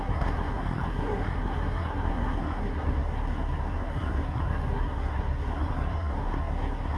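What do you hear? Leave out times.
Cessna 150's four-cylinder Continental O-200 engine and propeller at low landing power, with airflow noise, heard inside the cabin as the plane comes down to the runway and rolls out.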